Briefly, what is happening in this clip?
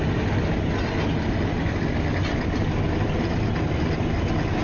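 Heavy metalworking machinery running steadily and loudly, with a few short metallic clicks and knocks.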